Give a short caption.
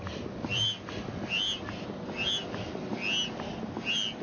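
Foot-operated bellows pump pushing air through a hose into an inflatable PVC boat.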